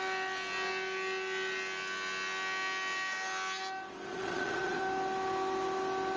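Thickness planer running with a steady whine, its cutterhead taking wood off the top of a board with a loud rushing hiss until about four seconds in, then running on without a board in it.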